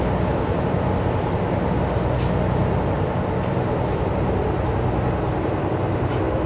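Cruise boat's engine running steadily, a low even drone heard from inside the passenger cabin, with a few faint ticks.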